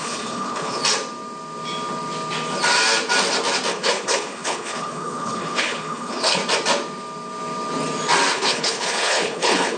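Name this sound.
power drill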